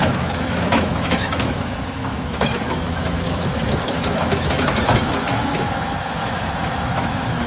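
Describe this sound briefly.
Hyundai Robex 450LC-7A crawler excavator travelling on its steel tracks: the diesel engine runs steadily under a steady high whine, with sharp clanks from the tracks now and then.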